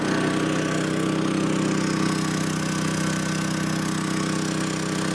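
Portable generator engine chugging along steadily under load from the RV's furnace, a constant even hum at an unchanging speed.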